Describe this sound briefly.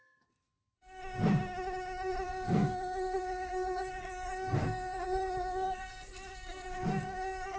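Small quadcopter drone in flight, its propellers buzzing with a steady high whine, crossed by a few dull low thumps at uneven intervals.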